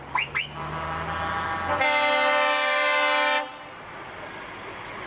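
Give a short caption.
Heavy lorries' diesel engines running past at low speed in a convoy, with air horns sounding.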